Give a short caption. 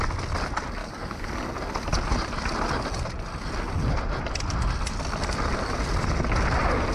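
Mountain bike riding fast down a dirt trail, heard from a camera on the bike or rider: tyres rolling over dirt and dry leaves, the bike rattling, with sharp knocks over bumps and wind rumbling on the microphone.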